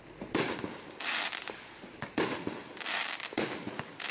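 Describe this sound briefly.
Power Source Fireworks 'Possessed' 400-gram crackle cake firing shot after shot.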